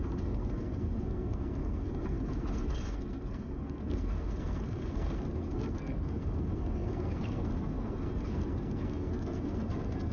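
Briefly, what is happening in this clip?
Steady engine and tyre drone inside the cabin of a car towing a caravan.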